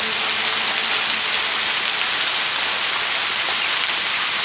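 Steady rain falling, an even hiss with a few individual drops ticking out above it.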